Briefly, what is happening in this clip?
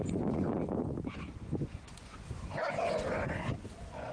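Two German Shepherds growling as they tug a leash between them.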